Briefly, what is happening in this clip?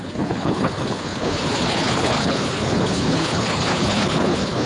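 Iguazú Falls: a massive volume of water plunging into the gorge, making a loud, steady rushing with wind buffeting the microphone.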